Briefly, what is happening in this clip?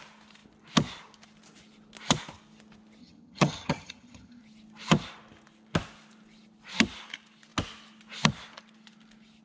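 Axe chopping into the base of a standing tree.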